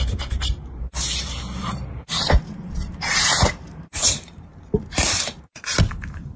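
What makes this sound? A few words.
blowtorch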